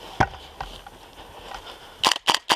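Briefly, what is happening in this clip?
Gas blowback airsoft rifle firing semi-auto shots as sharp cracks.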